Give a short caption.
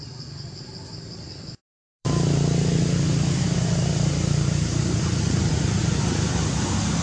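A steady high-pitched insect drone over a low background rumble.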